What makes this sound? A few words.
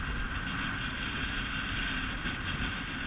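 vehicle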